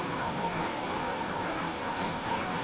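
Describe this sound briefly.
Bird calls: many short chirps and small arched notes over a steady hiss.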